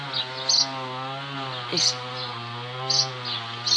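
A steady low buzzing drone whose pitch wavers slightly, typical of a large flying insect such as a bumblebee hovering close to the microphone. A single short spoken word comes about halfway through.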